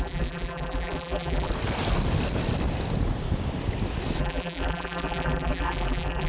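Wind buffeting the microphone over the rush of breaking surf and swirling water around a wading angler.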